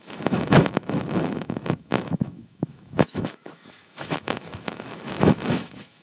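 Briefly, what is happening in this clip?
Handling noise: irregular rustling and sharp knocks close to the microphone.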